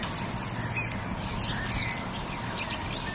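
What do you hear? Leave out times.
Small birds chirping intermittently in the background, with thin cellophane wrapping crinkling as the wrapped candles are handled.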